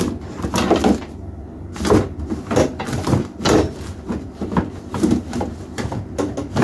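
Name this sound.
objects handled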